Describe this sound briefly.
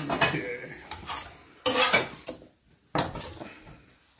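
Utensils and cookware clattering and scraping: a few sharp knocks and scrapes on a griddle and a wooden cutting board as a cooked quesadilla is moved across.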